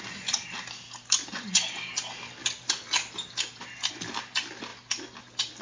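Close-miked mouth sounds of someone eating chicken feet: wet chewing, smacking and sucking, with sharp clicks several times a second.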